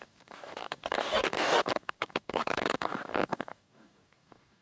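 Christmas wrapping paper crinkling and crackling loudly as a cat thrashes and pounces in it. The crackle starts about half a second in and stops abruptly near the end.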